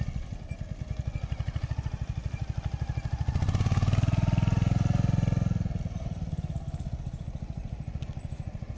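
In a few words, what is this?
motorcycle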